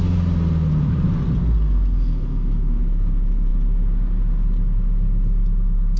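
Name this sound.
car engine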